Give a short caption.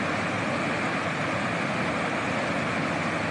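Stream water rushing over smooth rock slabs in a small cascade: a steady, even rush without a break.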